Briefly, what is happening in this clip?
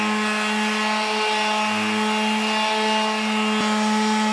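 DeWalt quarter-sheet palm finish sander running at steady speed with 400-grit paper on a softwood board, a steady hum.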